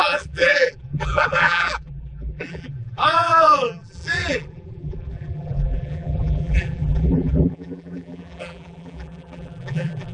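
Voices calling out inside a car cabin over the car's low engine rumble, one call long and gliding. Then the steady low rumble alone, which drops away about seven seconds in and returns briefly near the end.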